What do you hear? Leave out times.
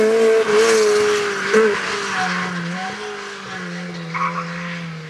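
Volkswagen Golf rally cars' engines revving hard, the pitch climbing through each gear and dropping sharply at every shift, several cars heard in turn.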